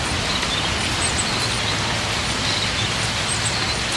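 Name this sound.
bird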